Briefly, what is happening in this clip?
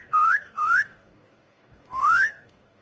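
Indian ringneck parakeet giving short whistles that each rise in pitch, about seven of them, with two runs of sharp clicks between them.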